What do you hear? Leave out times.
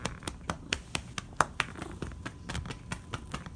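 A hand patting a calico cat's rump.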